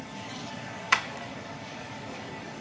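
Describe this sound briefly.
Eating at a table.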